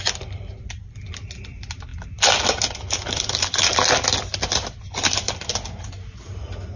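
Foil hockey-card pack wrapper crinkling as it is torn open and crumpled by hand: a few short crackles at first, then a louder run of crinkling from about two to five and a half seconds in.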